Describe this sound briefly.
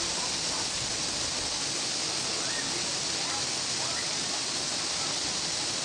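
Waterfall pouring in a steady rush and hiss, the falling sheet of water splashing onto the rocks, heard from close behind the curtain. Faint distant voices sit underneath.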